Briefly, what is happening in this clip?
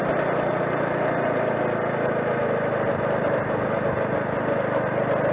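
Four-stroke motorized bicycle engine running while the bike is ridden.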